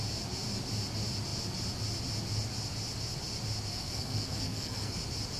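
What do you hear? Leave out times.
Cicadas chirring.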